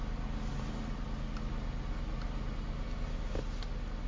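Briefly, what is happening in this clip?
Buick Regal idling, heard from inside the cabin as a steady low hum, with a few faint clicks as the climate-control panel's buttons are pressed.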